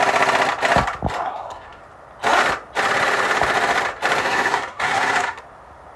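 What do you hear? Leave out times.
Impact wrench hammering on the lug nuts of a semi-trailer wheel hub, in a string of short bursts of rapid rattling with brief pauses between them.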